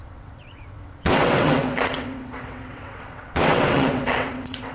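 Two shots from a Nagant M1895 revolver firing original Russian 7.62x38R service ammunition, about two and a half seconds apart, each echoing and followed by a low steady ringing tone.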